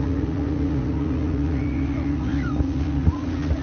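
Towing motorboat's engine running steadily at speed, a constant drone with wind and rushing water over it.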